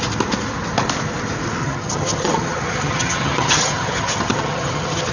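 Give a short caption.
Tennis balls being hit back and forth in a rally.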